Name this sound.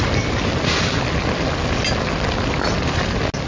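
simmering wok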